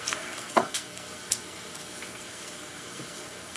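Small eating sounds: a few soft clicks and mouth noises in the first two seconds, the loudest a little under a second in, over faint room tone.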